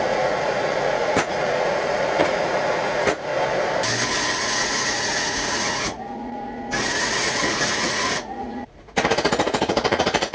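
A lit gas torch hissing steadily, with a few light clicks. Then an arc welder crackling in two spurts of a second or two each. Near the end comes a loud, fast, rhythmic rattle from a power tool.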